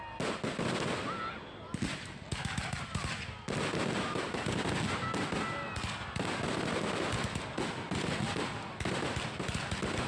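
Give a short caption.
Fireworks display.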